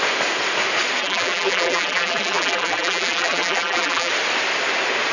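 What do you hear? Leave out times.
Freight train of open-top cars passing close by: a loud, steady rush and clatter of steel wheels on the rails that holds unchanged as car after car goes past.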